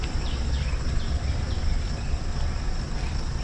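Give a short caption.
Insects shrilling steadily as a constant high drone, over a low rumble on the microphone.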